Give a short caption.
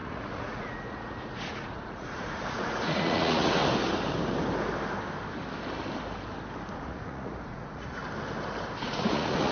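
Sea surf washing onto a sandy beach, with wind on the microphone.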